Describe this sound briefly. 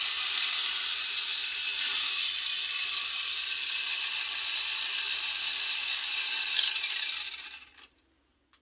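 Tamiya Mini 4WD Dual Ridge Jr. (VZ chassis) running with its wheels off the ground.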